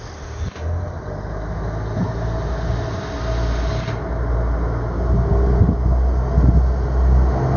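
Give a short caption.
JR East KiHa 110 series two-car diesel railcar pulling away.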